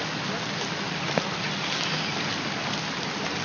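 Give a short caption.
Light rain falling: a faint, steady hiss with scattered drops ticking.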